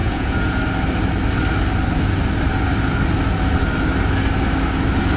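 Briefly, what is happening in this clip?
Diesel engine of a Cat CS533E single-drum road roller running steadily.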